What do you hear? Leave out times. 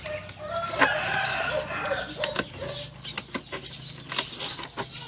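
Domestic chickens clucking on and off, with many sharp clicks and knocks scattered among the calls and a faint steady low hum underneath.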